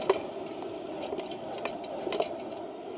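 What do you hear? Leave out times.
Propane burner running steadily under a steaming pot of crab boil.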